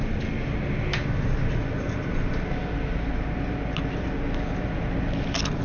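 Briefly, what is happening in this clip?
Mercedes-Benz Citaro facelift city bus engine running at a steady low rumble, with a few sharp clicks and knocks.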